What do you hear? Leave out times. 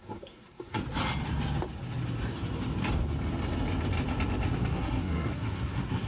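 A few light knocks.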